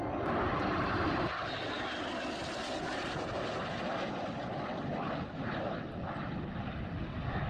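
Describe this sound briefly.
Red Arrows BAE Systems Hawk jets, each powered by a single Rolls-Royce Turbomeca Adour turbofan, passing in display flight.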